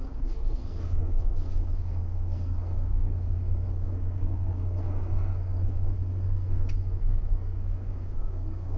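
A steady low rumble, rising and falling a little in loudness, with a few faint scattered clicks.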